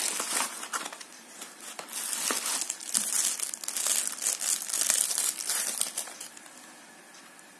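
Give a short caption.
Plastic wrapping and bubble wrap crinkling while a small cardboard phone box is handled and opened, in irregular bursts and clicks.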